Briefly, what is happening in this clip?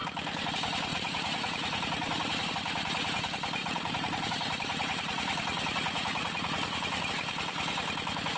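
Diesel-driven circular sawmill running steadily while its blade rips lengthwise through a teak log, sawing it into boards.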